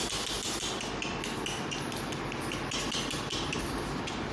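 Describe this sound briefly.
Grooming scissors snipping through a poodle's coat.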